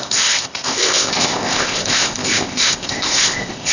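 Aerosol spray-paint can spraying graffiti in a rapid run of short hissing bursts.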